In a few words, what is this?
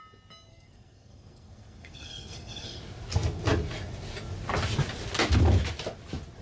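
metal clang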